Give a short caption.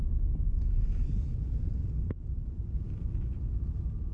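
Steady low rumble of wind and handling noise on the camera microphone.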